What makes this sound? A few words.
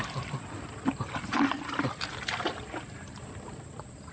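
mud splashing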